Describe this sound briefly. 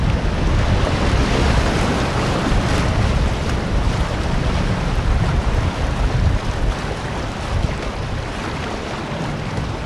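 River water rushing and churning over small rapids around a whitewater kayak, with occasional short splashes and the low rumble of wind on the microphone.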